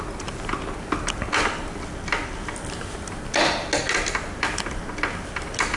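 A screwdriver tightening a lamp-holding screw in the plastic housing of an Epson Home Cinema 2150 projector: irregular small clicks and ticks, with louder knocks about one and a half seconds in and again about three and a half seconds in.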